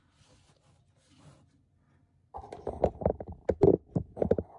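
Plastic RC car chassis, with its rear differential and suspension arms fitted, being handled and set down on a cutting mat: a quick run of light plastic knocks and clicks starting about halfway through, with one louder knock among them.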